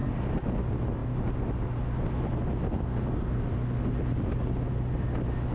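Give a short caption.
Steady drone of a car engine on the move, with wind rushing over the microphone.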